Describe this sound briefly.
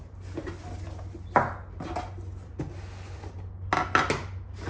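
Unpacking: bubble wrap and a cardboard box rustling, broken by several sharp knocks as small ceramic bottles and a bamboo tray are set down on the table.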